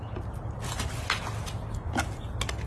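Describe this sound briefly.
Scattered clicks and knocks of hands handling a plastic ketchup bottle, its cap and a knife on a wooden cutting board.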